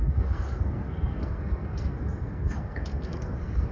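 Low, steady outdoor rumble with a few faint soft clicks; no clear single source stands out.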